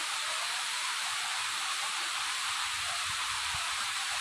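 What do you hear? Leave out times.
Waterfall rushing: a steady, even hiss with little low end, and a faint low rumble that comes and goes.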